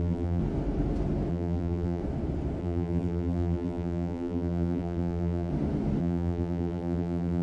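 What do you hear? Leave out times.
Inside a moving double-decker bus: the steady low rumble of the engine and road noise.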